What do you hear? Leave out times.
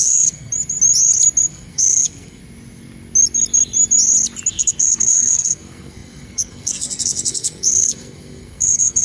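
Female blue-crowned hanging parrot (serindit) calling.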